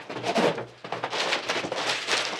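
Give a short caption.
Cardboard box being opened and plastic bags of building bricks rustling and crinkling as they are lifted out and set down, in irregular short bursts throughout.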